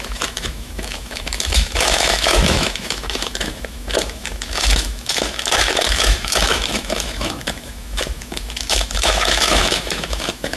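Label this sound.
card pack wrapper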